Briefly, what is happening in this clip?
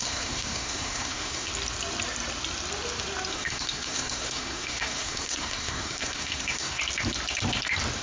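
Egg-battered cauliflower florets deep-frying in hot oil in a skillet: a steady sizzle with frequent sharp crackles and pops as the pieces are turned with tongs.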